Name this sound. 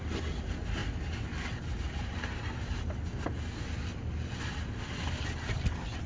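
pouring liquid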